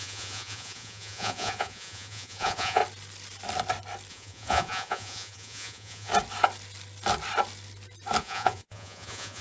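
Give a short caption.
Kitchen knife chopping stinging nettle leaves on a plastic cutting board: a long run of repeated, irregular cutting strokes.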